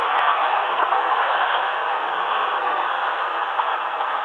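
Freight cars rolling past on the rails: a steady noise of steel wheels on track that slowly fades as the end of the train moves away.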